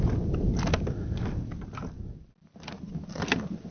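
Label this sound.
footsteps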